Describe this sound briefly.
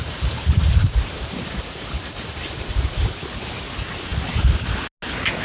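Wind gusting on the microphone in low rumbles.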